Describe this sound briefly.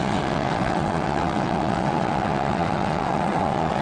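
A steady outdoor rumble with a constant low hum underneath.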